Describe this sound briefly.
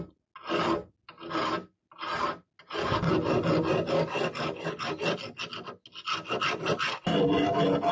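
A steel file rasping on the steel jaws of a pair of pincers held in a vise.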